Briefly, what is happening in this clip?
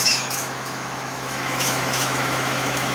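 Valtra 785 tractor's diesel engine running steadily, powering a boom-mounted multi-blade rotary saw.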